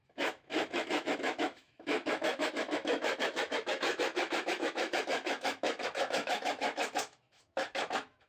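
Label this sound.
hand file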